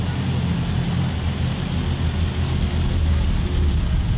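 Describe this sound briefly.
Old military trucks driving slowly past with a low engine rumble.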